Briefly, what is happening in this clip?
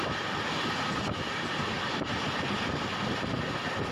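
Long-distance passenger train running along the track: a steady rumble and rattle of the coaches and wheels.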